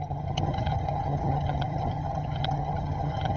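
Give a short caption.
Riding noise from a bicycle on a tarmac path, picked up by a handlebar or helmet camera: a steady low rumble of wind and tyres.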